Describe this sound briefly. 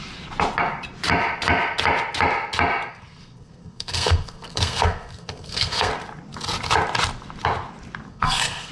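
A santoku-style chef's knife dicing a large white onion on a bamboo cutting board.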